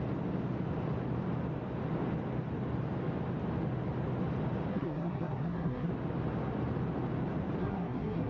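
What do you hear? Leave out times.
Steady engine drone and road noise heard inside the cabin of a moving car, with a constant low hum.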